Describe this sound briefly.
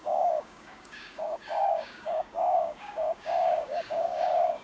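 Spotted dove giving its bowing coo over and over.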